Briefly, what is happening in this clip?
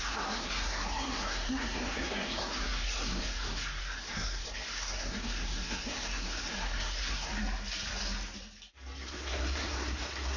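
Water pouring from a pipe into a water storage tank, splashing steadily onto the water surface, with a low steady hum underneath.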